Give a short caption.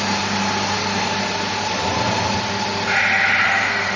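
Four-axis CNC router running: its air-cooled spindle spinning with a steady whine of several level tones over a machine hum as the tilted head moves over the workpiece.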